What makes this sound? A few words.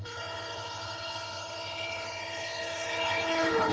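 train horn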